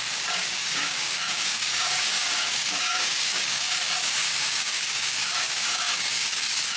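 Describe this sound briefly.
Food sizzling as it fries in an oiled pan, with a utensil clicking and scraping against the pan as it is stirred.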